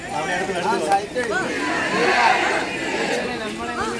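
Crowd chatter: many people on foot talking at once, their voices overlapping, with one nearer voice standing out about a second in.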